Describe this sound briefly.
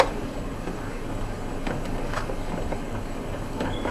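Plastic replacement lamp cartridge being pushed and worked into its bay in a DLP rear-projection TV: scattered plastic clicks and knocks.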